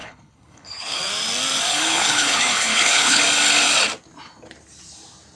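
Cordless drill driving a screw, its motor whining for about three seconds with the pitch dipping and rising under load, then stopping abruptly.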